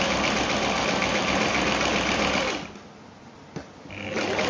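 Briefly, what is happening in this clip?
Domestic electric sewing machine running in three bursts, stitching a zigzag seam.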